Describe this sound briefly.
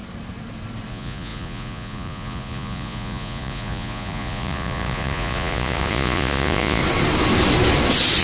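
KAI diesel-electric locomotive hauling a container freight train approaching.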